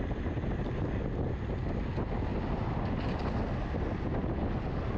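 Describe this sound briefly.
Steady, loud wind buffeting the microphone of a phone mounted on an electric scooter being ridden.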